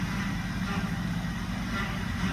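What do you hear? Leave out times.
Compact tractor engines running steadily while a tractor pulls a bush hog (rotary cutter) through brush and tall grass.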